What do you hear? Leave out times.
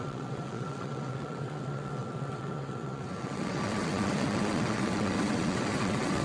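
Twin MTU diesel engines driving Hamilton waterjets, running at high speed, with wind and the wake rushing.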